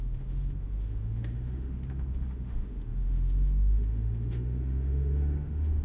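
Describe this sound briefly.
Volvo V40 engine and road noise heard from inside the cabin as the car pulls out and accelerates.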